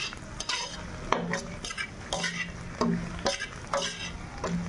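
Vegetables frying in a kadai, sizzling steadily, while a metal slotted spatula scrapes and tosses them across the pan in repeated strokes about every half second to second.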